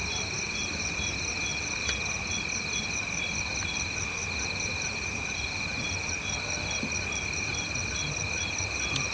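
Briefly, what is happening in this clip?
Night chorus of crickets and other insects: a steady high-pitched trill with several faster, rapidly pulsing chirps layered above it, over a faint low rumble.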